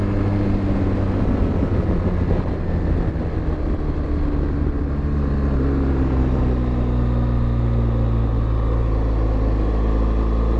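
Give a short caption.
BMW R1200GS motorcycle's boxer-twin engine running under way, its pitch climbing and dropping several times as the throttle is opened and closed, over a steady rushing noise.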